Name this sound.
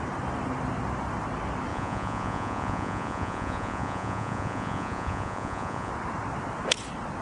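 golf club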